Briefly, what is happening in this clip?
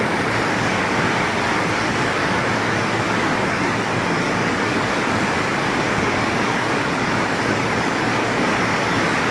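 Steady rushing hiss of heavy rain falling on the station roof and tracks.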